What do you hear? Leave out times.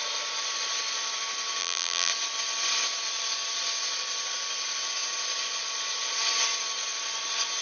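Large band saw cutting lengthwise through a log, a steady whine over the hiss of the blade in the wood.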